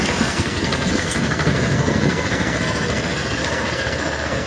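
Motorcycle engine running at low speed as the bike rides over a rough dirt track, with a steady rumble and irregular low knocks from the bumps.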